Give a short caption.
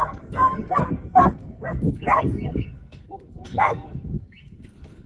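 Black-and-tan working yard dog barking at sheep in the yards.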